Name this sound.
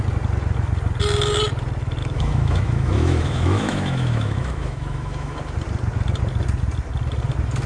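motorcycle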